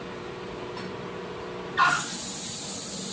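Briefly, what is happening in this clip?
Wood-Mizer portable band sawmill running: a steady hum.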